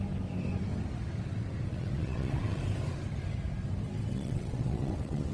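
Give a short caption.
City street traffic: cars and motorbikes passing on the road, a steady low rumble of engines and tyres.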